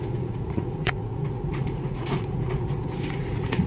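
Magic: The Gathering cards fresh from a booster pack being handled and slid through in the hands, with faint rustling and one sharp click about a second in.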